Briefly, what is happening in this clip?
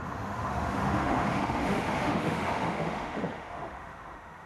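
A Chiltern Railways diesel multiple unit passes through the station at speed.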